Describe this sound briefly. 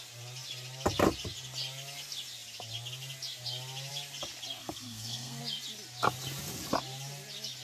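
A few sharp knocks of a knife against a wooden cutting board and a plastic bowl as chopped onion is scraped onto minced meat.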